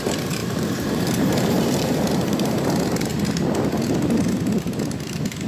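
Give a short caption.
Loud road traffic noise with wind buffeting the microphone.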